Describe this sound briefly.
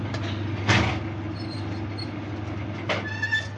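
Electric rebar bending machine running with a steady low hum.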